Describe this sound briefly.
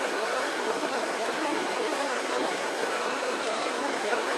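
Steady rushing noise of strong wind on the microphone mixed with helicopter engines running up for takeoff, drowning out everything else.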